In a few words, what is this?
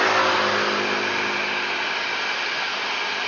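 jet engine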